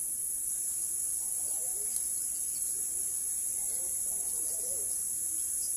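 Steady high-pitched drone of field insects, with faint wavering calls underneath, strongest about one and a half and four and a half seconds in.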